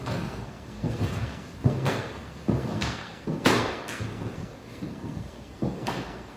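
Footsteps on a bare hardwood floor in an empty apartment, about two sharp steps a second, each followed by a short echo.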